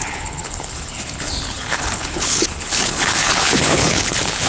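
Large cucumber leaves and vines rustling and crackling as a hand pushes through them, getting louder toward the end.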